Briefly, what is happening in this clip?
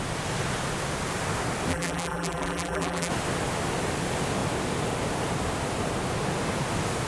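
Dense, steady rushing noise like heavy surf or a waterfall, swelling gently now and then.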